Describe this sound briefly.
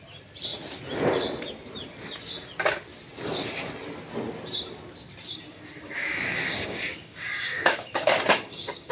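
Farmyard birds calling.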